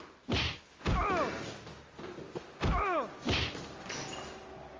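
Several heavy thumps of a staged scuffle, bodies being shoved and bumping into one another, the last two each followed by a brief falling squeal.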